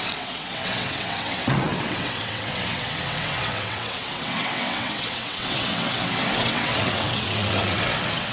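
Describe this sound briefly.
Electric demolition hammers chiselling into concrete with a continuous hammering rattle.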